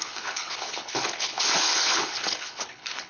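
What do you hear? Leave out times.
Unpacking noises: cardboard box flaps and foam packing being handled, plastic bags rustling, and metal parts knocking and clinking as they are set down on a wooden workbench, in irregular bursts.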